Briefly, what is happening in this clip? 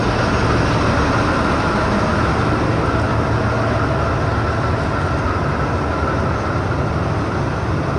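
Pile-driving crane's engine running steadily.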